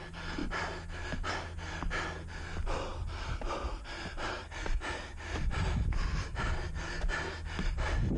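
A runner panting hard while climbing steep steps at speed, with short regular beats of footfalls and breath about three times a second.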